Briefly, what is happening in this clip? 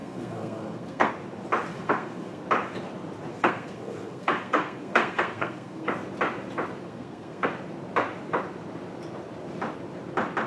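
Chalk tapping and stroking on a blackboard as an equation is written.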